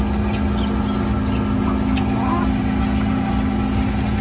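A small motor hums steadily over a low rumble, with a few faint, short chirps from aviary birds.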